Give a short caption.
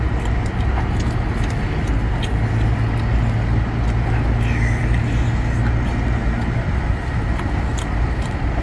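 A steady low rumble, with many small clicks and smacks from a person chewing and eating seafood scattered over it.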